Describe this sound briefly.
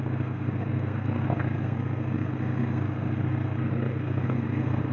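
Steady low hum of room background noise.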